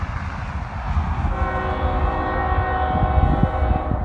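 Union Pacific freight locomotive's air horn blowing in the distance: the end of one blast fades in the first half second, then a long steady blast sounds from about one and a half seconds in until just before the end, over a steady low rumble.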